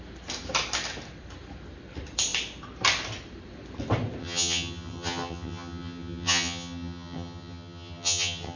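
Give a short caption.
A run of sharp clicks and taps, irregular and often in pairs, as a dog steps in and out of the base of a plastic pet carrier on a hard stone floor.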